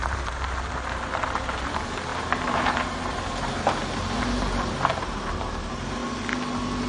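A car driving slowly over dirt and stony ground: a low engine rumble, with scattered clicks and crackles from stones under the tyres.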